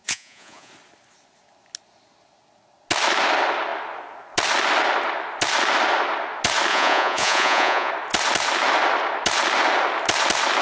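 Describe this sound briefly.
Ruger 22/45 Mark III .22 LR semi-automatic pistol with a 4-inch barrel firing: a single shot.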